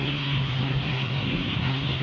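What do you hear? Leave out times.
Steady city traffic din.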